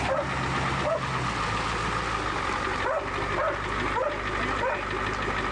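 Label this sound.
dog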